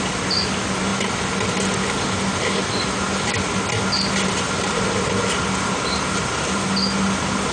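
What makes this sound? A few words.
animal chirp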